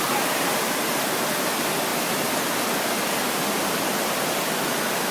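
Steady rush of running and falling water in an indoor water park, from the lazy river and its water features, with no distinct splashes or events.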